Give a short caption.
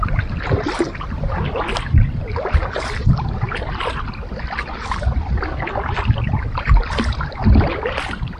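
Carbon kayak paddle blades dipping and pulling through lake water in regular strokes, each with a splash and drips, with water lapping along the kayak hull and low thumps underneath.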